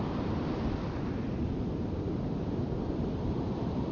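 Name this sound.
surf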